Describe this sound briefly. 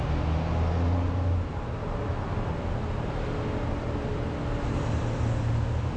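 Car driving on the road.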